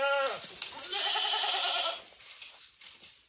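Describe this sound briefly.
Goats bleating again and again, about fifteen calls, each a wavering, quavering cry at a different pitch, with short pauses between.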